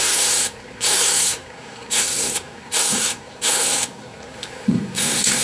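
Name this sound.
spray can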